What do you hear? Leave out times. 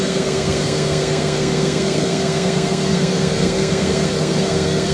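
Daewoo Puma 12L-B CNC lathe running under power: a steady machine hum with a constant mid-pitched tone and a faint high whine.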